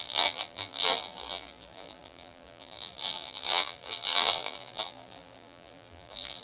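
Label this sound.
foil wrapper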